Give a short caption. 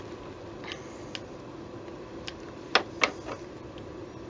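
Scattered small clicks and ticks from handling a flat console cable and its wires with cutters, about half a dozen spread out, over a faint steady hum.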